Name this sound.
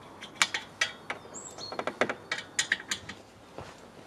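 metal bracket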